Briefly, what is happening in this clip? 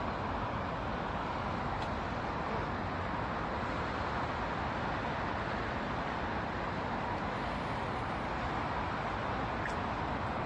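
Steady distant city road traffic, an even, unbroken hum with no single vehicle standing out.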